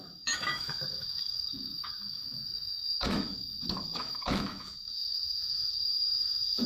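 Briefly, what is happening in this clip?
Hammer blows on steel at a car door hinge during a hinge-bushing replacement.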